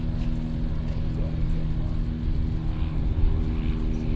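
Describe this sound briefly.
Engine noise.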